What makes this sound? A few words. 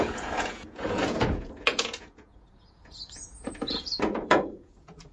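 car bonnet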